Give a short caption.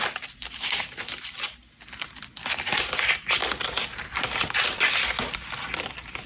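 Paper banknotes and clear plastic zip pouches in a ring binder rustling and crinkling faintly as cash is handled, with irregular light clicks.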